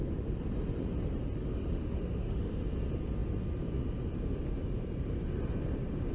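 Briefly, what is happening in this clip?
Motorcycle riding at speed: heavy wind rush over the bike-mounted camera microphone, with the engine's faint drone rising and falling in pitch underneath.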